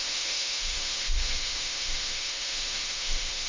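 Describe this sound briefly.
Shrimp searing in a hot cast-iron skillet with a little olive oil: a steady, hissing sizzle.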